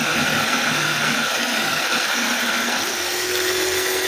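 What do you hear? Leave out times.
Electric drill running steadily, spinning an abrasive wheel against the lobe of a hand-held motorcycle camshaft as the lobe is ground down by hand. A steady motor whine over a grinding hiss.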